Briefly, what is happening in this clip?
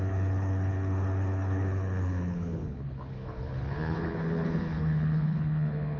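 Small boat motor driving a kayak-style skiff, running at a steady pitch.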